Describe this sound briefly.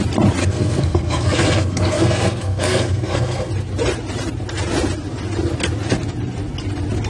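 Cardboard shipping box handled and opened, the bathroom scale's retail box sliding out against the cardboard: irregular scraping and rubbing.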